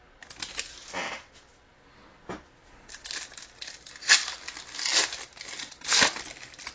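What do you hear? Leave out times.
Foil trading-card pack wrappers being torn open and crinkled by hand, in irregular bursts with short pauses between.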